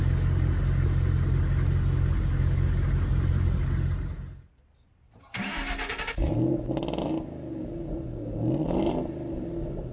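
A loud, steady engine sound that stops abruptly about four and a half seconds in. After a brief gap, a motor starts with a rising pitch and keeps running, its pitch shifting up and down.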